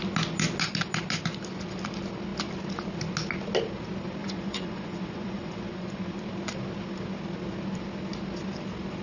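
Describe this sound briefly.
Damp slate pencil pieces and powder crushed and pressed by hand in a bowl.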